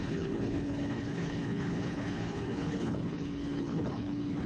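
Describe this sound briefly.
Aprilia sport bike's engine pulling hard at high speed, heard from the rider's seat with heavy wind noise. The engine note holds steady.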